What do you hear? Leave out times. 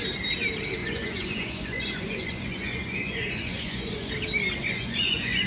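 Dawn chorus: many songbirds singing at once, faint, with overlapping high chirps and trills throughout.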